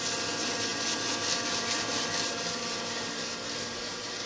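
Gardner 2H30-30 double disc grinder running with both of its 30 hp three-phase spindle motors on. It makes a steady machine hum, with several steady tones over a broad hiss.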